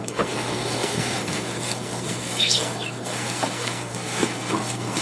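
Bubble wrap around a wire paper rack being handled: plastic rustling and crinkling with a few light clicks and a brief squeak about two and a half seconds in. A low steady hum runs underneath.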